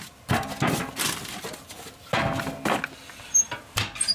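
Cast-iron wood-burning stove being handled at its open door: five sharp knocks and clanks, some with a short metallic ring.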